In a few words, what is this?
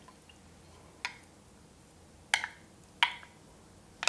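honey bottle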